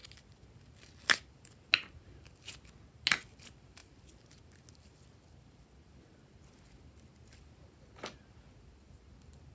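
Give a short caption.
Plastic doughnut-shaped slime containers being handled and opened.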